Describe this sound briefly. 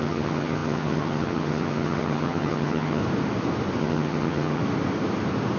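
Fast-flowing mountain river rushing over rapids: a steady, unbroken rush of water.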